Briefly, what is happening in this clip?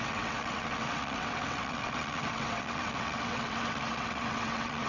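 Case 4T-390 3.9-litre four-cylinder turbo diesel of a 1996 Case 590 Super L backhoe idling steadily.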